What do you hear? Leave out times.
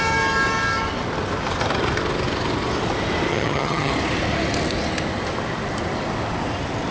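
Street traffic noise.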